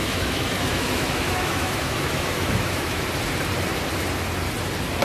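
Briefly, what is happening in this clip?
Heavy rain pouring onto a paved street and the roofs of parked cars, a steady hiss.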